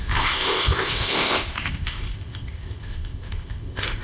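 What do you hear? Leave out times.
Small clicks and rubbery handling of slime-filled balloons.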